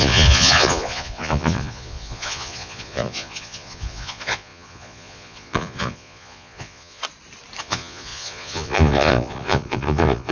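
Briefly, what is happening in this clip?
Water sloshing and splashing in several short, irregular bouts as small die-cast toy cars are moved about in it.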